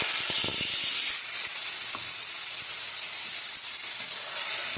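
Hot oil in a frying pan sizzling hard as a wet paste of chopped tomato, garlic and dalle chilli goes in, loudest at first, then settling into a steady frying hiss with scattered pops.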